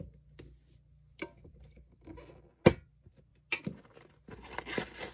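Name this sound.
plastic bag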